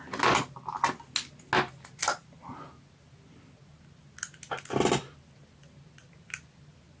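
Small clicks and taps of metal parts being handled as the little retaining screw for the handle nut is fitted into an Abu 6500 baitcasting reel: a quick run of clicks in the first couple of seconds, then another cluster about five seconds in.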